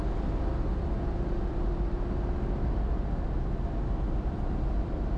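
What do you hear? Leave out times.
A 1986 Jeep Grand Wagoneer with an AMC 360 V8 drives at a steady cruise, heard from inside the cabin.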